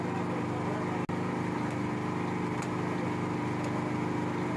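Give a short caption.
Toyota Corolla's engine idling steadily, with several sharp clicks of the power door lock actuators locking and unlocking as the remote key fob is pressed: the central locking is responding again after a broken lock/unlock wire was joined.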